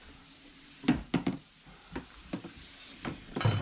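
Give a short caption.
Handling noise of a grease-coated plastic bucket with a wire handle being picked up and moved: a string of knocks, clatters and scrapes.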